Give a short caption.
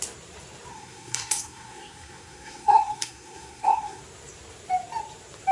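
Pieces of plastic toy train track clacking and tapping on a tiled floor as a toddler handles them: scattered single knocks throughout.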